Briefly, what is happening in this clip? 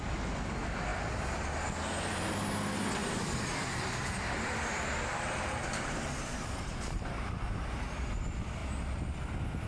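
Scania R480 tractor unit with a loaded container trailer driving past, its diesel engine running steadily.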